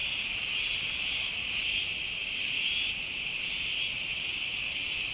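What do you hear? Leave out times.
A chorus of cicadas calling steadily in a continuous high-pitched drone.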